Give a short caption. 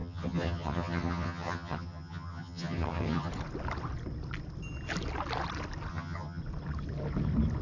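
Kayak paddling on calm water: paddle blades dipping and splashing irregularly, water lapping at the plastic hull, over a steady low rumble.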